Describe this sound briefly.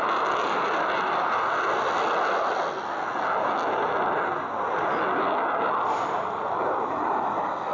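MiG-29M2 fighter's twin Klimov RD-33MK turbofan engines running at high power in flight.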